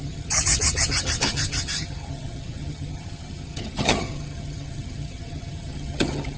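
Plastic toy kitchen being handled: about half a second in, a quick run of about ten sharp plastic clicks lasting about a second and a half, then a clatter of plastic toy cookware and two single taps near the end.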